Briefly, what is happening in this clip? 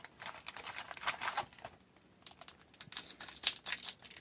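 Foil wrapper of a 2021-22 Upper Deck Extended Series hockey card pack being torn open and crinkled by hand.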